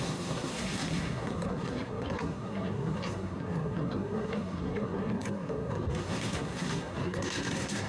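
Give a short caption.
Paper food wrappers crinkling and rustling in short bursts as a burrito and sandwich are handled, over a steady low hum inside a car's cabin.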